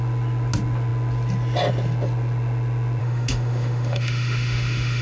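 Steady electrical hum from the bench setup, with a faint thin steady tone above it, broken by a few light clicks about a half, one and a half and three and a half seconds in.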